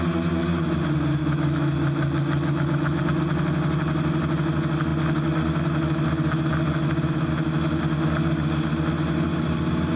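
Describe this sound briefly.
TBS Discovery quadcopter's brushless motors and propellers buzzing steadily in flight, heard from the onboard camera, with the uploader noting one propeller is damaged.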